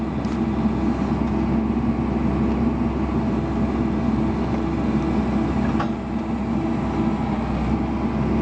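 Excavator's diesel engine running steadily while it lowers a concrete septic tank on a chain, with a single sharp knock about five and a half seconds in.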